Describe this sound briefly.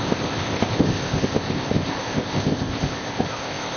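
Water chiller running, its large condenser fan blowing a steady, loud rush of air.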